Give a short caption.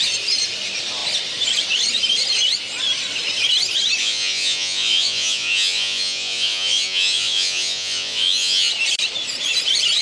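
Many caged finches singing and calling at once: a dense, overlapping chorus of quick high chirps and short trills that never lets up.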